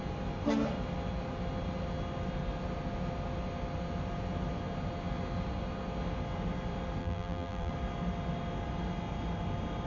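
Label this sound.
machinery hum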